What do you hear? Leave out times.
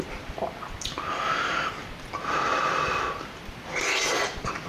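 Close-up mouth sounds of a man chewing creamy penne with peas, with heavy breathing through the nose.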